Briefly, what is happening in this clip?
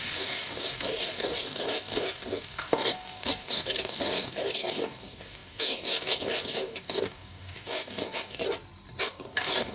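Beaten eggs frying in hot oil in a wok.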